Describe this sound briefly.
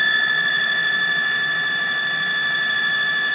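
Brushless gearless direct-drive hub motor of an 18-inch 1000W e-bike/scooter kit spinning up under throttle with no load.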